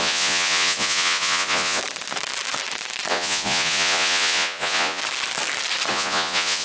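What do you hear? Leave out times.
Consumer fireworks going off in quick succession: launches hissing upward and a dense run of crackles, pops and bangs.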